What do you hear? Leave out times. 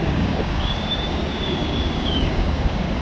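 Wind rushing over the microphone with a steady low rumble. A few faint, drawn-out high tones sound far off.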